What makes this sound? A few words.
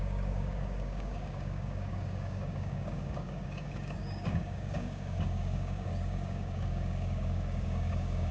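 diesel engine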